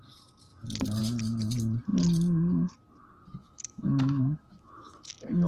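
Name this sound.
voice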